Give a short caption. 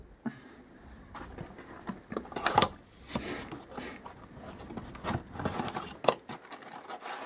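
Cardboard boxes of motorcycle bearing kits being handled and opened on a workbench: scattered knocks, clicks and packaging rustle.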